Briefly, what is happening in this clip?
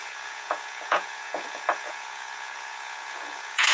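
Scattered light wooden clicks and knocks with brief rubbing as softwood joint pieces are handled, waxed and slid together, over a faint steady hum.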